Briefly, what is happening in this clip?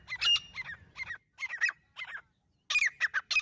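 Grey francolin calling in loud bouts of rapid, sharp repeated notes.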